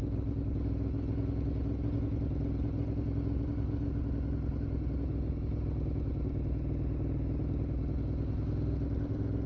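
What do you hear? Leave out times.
Engine of a 2013 Ducati Monster 1100 EVO, an air-cooled L-twin breathing through a Termignoni exhaust, running continuously.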